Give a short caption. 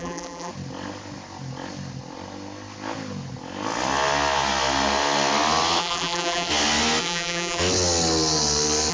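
Suzuki Satria FU single-cylinder four-stroke, bored out to 155cc and fitted with a Three L aftermarket muffler, making high-speed passes.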